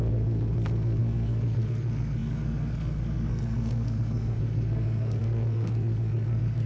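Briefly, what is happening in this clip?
1998 Jeep Grand Cherokee ZJ's Magnum V8, bored out to 5.3 litres, idling steadily and loud through long-tube headers, a test pipe in place of the catalytic converter and a Flowmaster Super 44 muffler, with the exhaust cutout closed.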